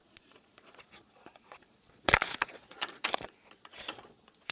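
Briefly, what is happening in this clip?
Handling noise: scattered clicks, taps and rubbing as plastic toys and the camera are moved about.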